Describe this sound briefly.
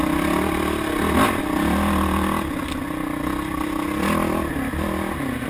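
Dirt bike engine running and revving up and down as it climbs a rough, rocky trail.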